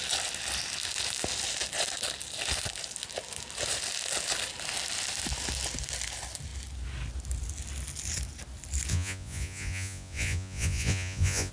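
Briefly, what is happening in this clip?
Crumbly slime foam being squished and pulled between fingers, giving a dense, fine crackling with short lulls.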